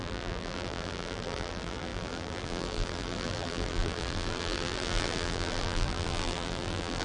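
Wind buffeting the microphone over choppy sea waves washing along the shore: a steady rushing noise with a low rumble.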